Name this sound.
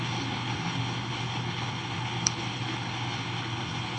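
computer mouse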